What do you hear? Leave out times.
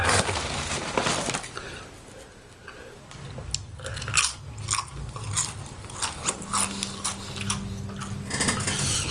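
Potato chips being bitten and chewed: runs of irregular, crisp crunches with short pauses between bites.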